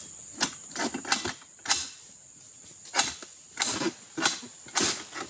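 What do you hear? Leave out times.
Irregular runs of sharp cracks, clicks and rustling as an oil palm harvester works dry palm fronds with a pole sickle, over a steady high hiss.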